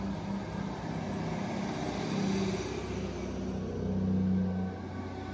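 Class 158 diesel multiple unit pulling out and passing close by, its underfloor diesel engines droning steadily under power. It is loudest about four seconds in, then eases as the train moves away.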